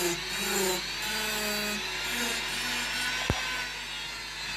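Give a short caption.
Corded hand-held power carving tool grinding bulk off a wooden carving.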